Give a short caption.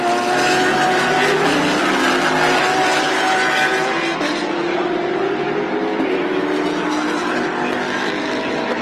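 Several sports race car engines running on a road course at once, their overlapping notes rising and falling as the cars accelerate and lift through the turns.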